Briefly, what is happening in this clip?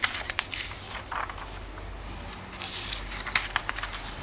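Comic book pages being turned by hand: irregular paper rustles and flicks.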